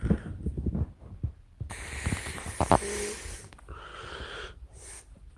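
Close handling noise: hands grabbing and moving a plush toy right against the phone, a run of quick rustles and clicks followed by a longer breathy, noisy stretch.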